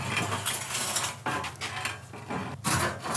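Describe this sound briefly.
Aluminum sliding-door frame being tilted up and set into a concrete-block opening: the metal frame scrapes and rubs.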